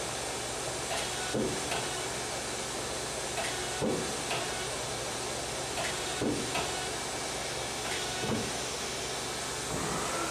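The 12-station VDI tool turret of a Hyundai-Kia SKT-21LMS CNC turning center indexing from station to station. Each index ends in a clunk, four times about every two and a half seconds, with lighter clicks between them, over the steady hum of the running machine.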